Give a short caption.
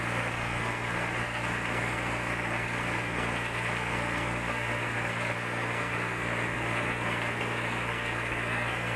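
Fishing boat's inboard engine running steadily under way, heard on deck close to the engine.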